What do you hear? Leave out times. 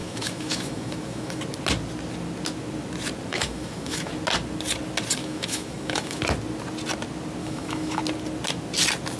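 Football trading cards being flipped and slid through the hands: faint, irregular clicks and snaps of card stock, a few of them sharper.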